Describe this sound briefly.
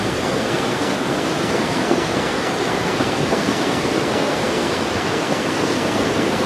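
Floodwater pouring through the wide-open sluice gates of a river weir and tumbling below them: a steady, even rush.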